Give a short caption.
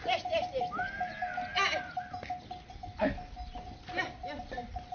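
A flock of sheep and goats bleating, with repeated cries from several animals, as the flock is herded along.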